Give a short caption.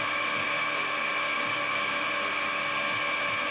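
Geared-head drill press running steadily, its gear train giving a constant whine, while it drills holes in an aluminium angle piece.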